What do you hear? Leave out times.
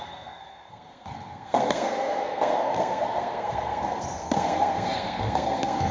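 A racketball (squash57) rally in a squash court.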